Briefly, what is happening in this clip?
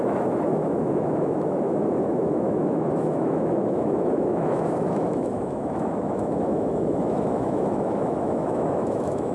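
Motorcycle running at road speed with steady, loud noise over the microphone.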